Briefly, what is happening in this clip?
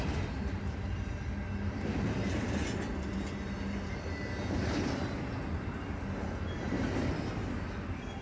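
Freight train of auto-rack and double-stack cars rolling past, wheels clattering over the rails.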